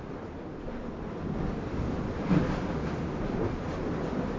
Latvia, Ventspils, on a pier's stones
close listening on Ventspils pier's stones